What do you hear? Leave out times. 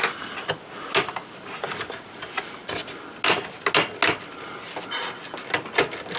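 Scattered plastic and metal clicks and knocks as the small speaker-switch circuit board of a Technics SA-120 receiver is worked loose from its sheet-metal chassis.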